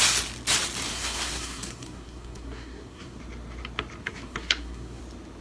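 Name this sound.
handling noise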